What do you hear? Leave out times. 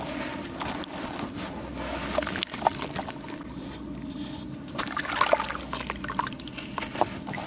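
Wet charcoal slabs crumbled and squeezed by hand in a basin of water: gritty crumbling and crunching mixed with water sloshing and splashing, in irregular surges as the fingers work the pieces.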